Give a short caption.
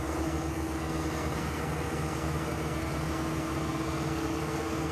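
Metso Norberg CV100 screening plant running steadily under load: its Deutz diesel engine and vibrating screen make a constant drone, with a wheel loader's diesel engine running alongside.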